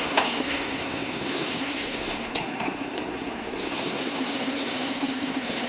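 Engine idling steadily. A loud hiss lies over it, breaks off about two seconds in, comes back a second later and stops sharply near the end.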